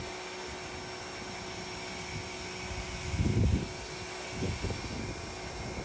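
Electric pump draining the pool, running with a steady whine, then cutting off shortly before the end. A couple of low thumps come about halfway through.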